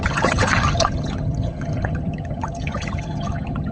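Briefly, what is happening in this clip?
Hands sloshing and splashing in shallow muddy water while groping for catfish, with a few sharper splashes at irregular moments over a steady low rumble.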